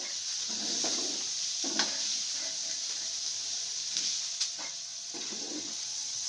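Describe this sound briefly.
Minced meat, tomatoes and spices sizzling on a large tawa as a wooden spatula stirs and scrapes through them, with a few sharp knocks of the spatula against the pan.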